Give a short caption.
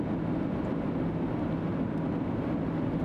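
A vehicle on the road, its road and engine noise a steady low drone.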